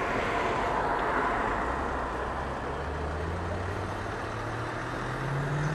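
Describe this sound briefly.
A road vehicle moving off along a street.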